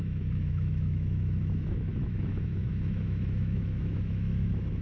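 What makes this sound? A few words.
UTV engine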